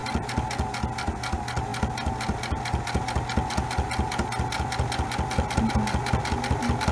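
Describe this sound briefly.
Electric sewing machine stitching steadily, its motor humming under a rapid, even clatter of needle strokes.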